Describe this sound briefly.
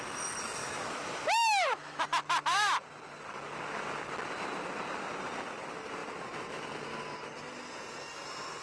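Motorcycle engine and wind rush at speed, heard from on board the bike.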